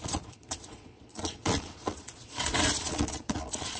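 Small cardboard box being handled and pulled open by hand: irregular rustling, scraping and tapping of the cardboard, with a few sharper knocks.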